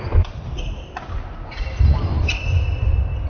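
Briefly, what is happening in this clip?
Badminton rally on a wooden sports-hall court.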